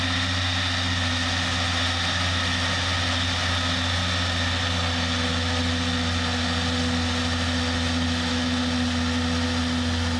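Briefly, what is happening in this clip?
Camera drone's rotors giving a loud, steady hum with several fixed tones.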